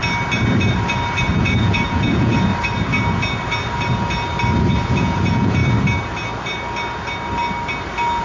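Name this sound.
steam locomotive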